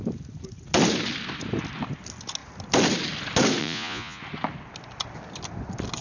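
Three hunting-rifle shots from the firing line: one about half a second in, then two more close together about two and a half seconds in, each followed by a long fading echo.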